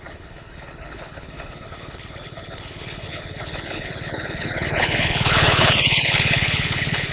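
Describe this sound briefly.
Leafy branches of a bush rustling as they are pulled and shaken by hand.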